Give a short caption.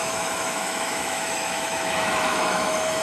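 Hoover Spotless portable carpet extractor running and sucking water and dirt out of a carpeted car floor mat through its hand tool.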